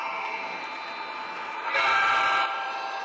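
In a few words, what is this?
model train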